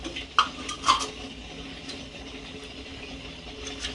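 A metal spoon stirring in a steel pot of chocolate and milk, knocking against the pot with a few sharp clinks in the first second and a half, over a steady faint low hum.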